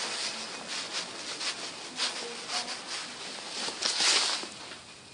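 Footsteps and rustling of a handheld camera as someone walks, about two steps a second, with a louder rustle about three and a half seconds in; the steps stop about four and a half seconds in.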